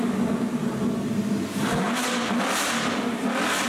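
2018 Ford Mustang GT's 5.0 L V8 revving loud through an exhaust with its mid muffler removed and straight pipe welded in its place. The engine is held at raised revs with several short throttle surges about halfway through and near the end.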